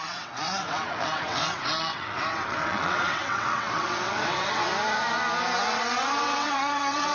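Several 1/5-scale HPI Baja 5B SS petrol RC buggies racing, their small two-stroke engines revving up and dropping back again and again in overlapping, rising and falling whines.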